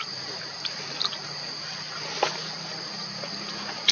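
Steady high-pitched insect chorus with two held pitches, with a few sharp clicks scattered through it, the loudest near the end.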